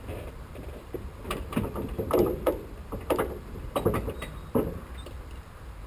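Irregular knocks, clunks and light rattles on the airframe of a parked Stampe SV.4 biplane with its engine stopped, as the people in its open cockpits move about. The knocks come in a cluster from about one and a half seconds in, the loudest about two and a half seconds in, over a low steady rumble.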